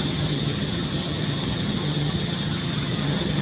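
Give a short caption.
Steady low outdoor rumble, with a thin steady high hum above it and a few faint clicks.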